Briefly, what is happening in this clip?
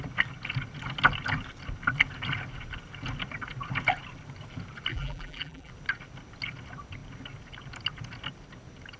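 Water splashing and lapping against the bow of a kayak as it is paddled, with irregular drips and splashes.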